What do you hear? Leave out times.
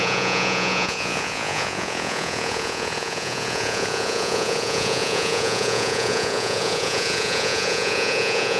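Electric abrasive cut-off saw grinding through the rusty metal barrel of a homemade gun: a loud, steady grinding whine.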